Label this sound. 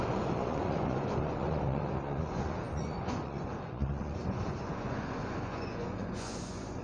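vehicle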